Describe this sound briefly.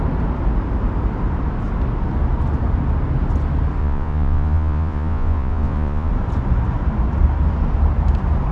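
Steady outdoor background noise with a constant low rumble and no distinct events.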